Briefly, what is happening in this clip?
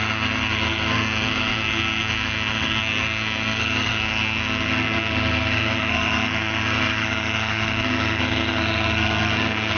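Tandem paramotor's engine and caged propeller running steadily in flight at an even throttle, a dense hum of many steady tones with no change in pitch.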